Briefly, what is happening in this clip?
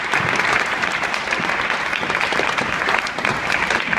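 Audience applauding.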